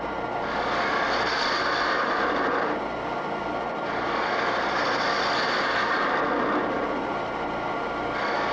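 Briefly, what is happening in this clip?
A spindle gouge cutting a spinning padauk blank on a wood lathe.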